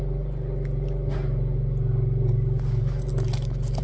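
A person biting and crunching crunchy food close to the microphone, in short crackles, over a steady low hum.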